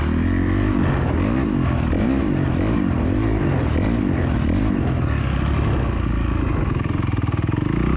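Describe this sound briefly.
Kawasaki dirt bike's engine running hard, its pitch rising and falling continuously as the rider works the throttle along the trail.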